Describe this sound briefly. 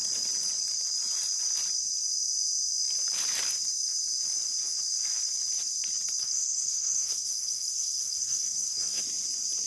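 Steady, high-pitched drone of insects, with a few faint clicks.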